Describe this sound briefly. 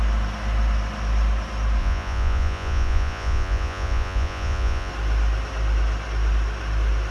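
A motorboat's engine running steadily under way, heard from the helm behind the windshield.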